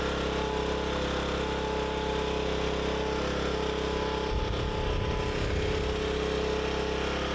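Small portable generator engine running steadily at no load, with an even, unchanging pitch. A brief low rumble comes in about four seconds in.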